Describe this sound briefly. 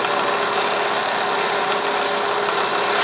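MSC 10" x 54" vertical milling machine running steadily: a constant mechanical hum with a steady whine from the spindle drive. Two short clicks come in the latter half.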